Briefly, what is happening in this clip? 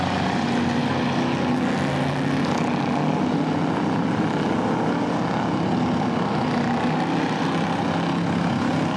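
Many racing car engines running hard together as a pack of stock cars and school buses laps the track: a dense, continuous engine din.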